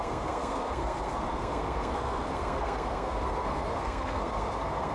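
Shallow river current rushing steadily past, an even, unbroken rush of water.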